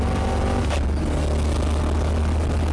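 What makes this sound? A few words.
car engine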